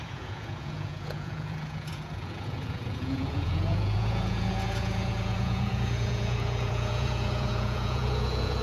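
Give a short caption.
Heavy diesel earthmoving machinery at work.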